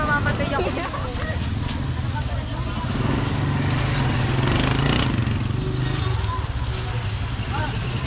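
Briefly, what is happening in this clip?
Street traffic: motorcycle and motorized tricycle engines running close by in a steady low rumble.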